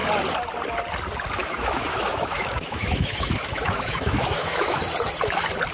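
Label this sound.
waves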